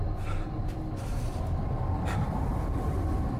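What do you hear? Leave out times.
Film soundtrack: a steady low rumble under sustained held tones of the score.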